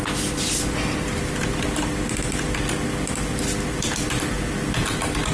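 Typing on a computer keyboard: key clicks in short, irregular bursts with pauses between them, over a steady low hum.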